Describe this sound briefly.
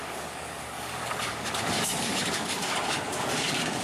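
Heavy diesel trucks and other traffic driving past on a highway.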